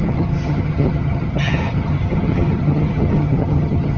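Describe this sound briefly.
Wind buffeting the microphone of a camera mounted on a road bike riding at about 20 mph, a steady loud rumble.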